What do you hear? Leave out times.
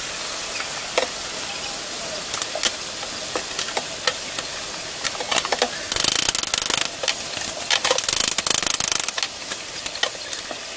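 Knife cutting vegetables on a cutting board: scattered single taps.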